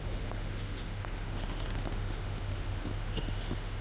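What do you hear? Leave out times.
Scattered soft clicks and taps as young chickens peck and step on a tiled floor, with a few brief high peeps from the young birds.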